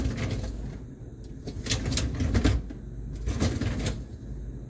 Sound effects > Objects / House appliances
DRWRMisc-Samsung Galaxy Smartphone, MCU Dishwasher Drawer, Slide Open, Close Nicholas Judy TDC
A dishwasher drawer sliding open and closed.
close, dishwasher, drawer, foley, open, Phone-recording, slide